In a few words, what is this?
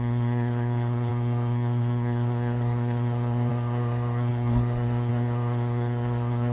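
mains hum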